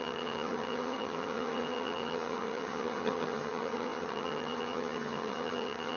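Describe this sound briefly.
Many honeybees humming steadily around a hive, the even drone of their wingbeats.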